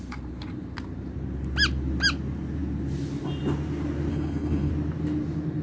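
Green parakeet giving two short chirps about half a second apart, each rising and falling in pitch, after a few light clicks of its beak on a plastic toy.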